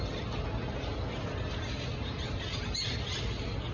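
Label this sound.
chirp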